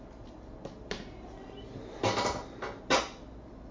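Hard plastic clicks and clacks from a clear acrylic card stand and card holder being handled and set down on the table: two light clicks about a second in, a clattering burst a little after two seconds, and one sharp clack about three seconds in.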